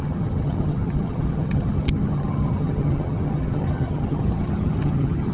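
Steady low rumble of background noise, with one sharp click about two seconds in.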